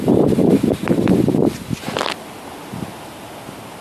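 Handling noise: rustling with a few light clicks for about two seconds, then quiet.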